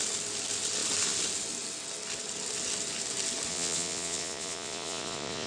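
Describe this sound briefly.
Shark Rotator Powered Lift-Away upright vacuum running steadily on carpet: an even motor hum with a constant whine.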